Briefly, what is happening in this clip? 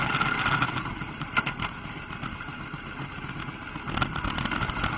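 Motorcycle engine running with wind rushing over the microphone.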